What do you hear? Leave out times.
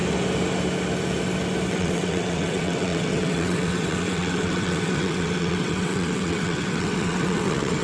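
Heavy diesel engine idling steadily with an even low throb.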